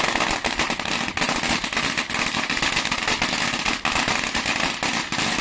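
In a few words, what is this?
firecrackers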